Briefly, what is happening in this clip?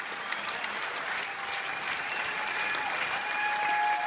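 Large audience applauding at a steady level, with a few voices calling out over the clapping.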